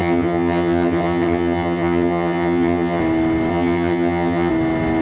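Steady drone of an IndiGo airliner's engines heard inside the passenger cabin in flight after takeoff, a constant rushing noise with an unchanging hum of several steady tones.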